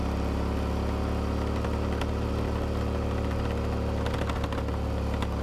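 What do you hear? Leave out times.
V-twin motorcycle engine heard from the rider's seat.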